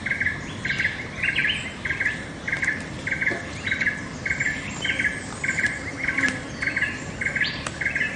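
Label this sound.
insect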